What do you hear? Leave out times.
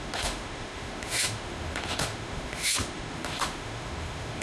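Pokémon trading cards being flipped through one at a time in the hand, each card slid off the stack and tucked behind with a short sharp snap; about a dozen snaps at uneven intervals, with lighter ticks between.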